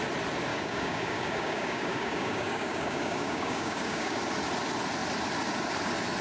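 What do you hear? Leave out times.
Waterfall: a loud, steady rush of falling water.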